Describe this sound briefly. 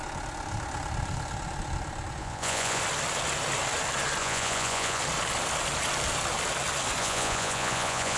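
Mahindra 595 Turbo tractor's diesel engine running under load as it drags a leveling board through a flooded paddy field: a low, uneven rumble.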